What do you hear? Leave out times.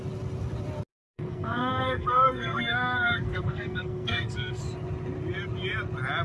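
Inside a semi-truck cab at highway speed: the diesel engine and road noise keep up a steady low drone with a constant hum. Short stretches of a voice come and go a few times.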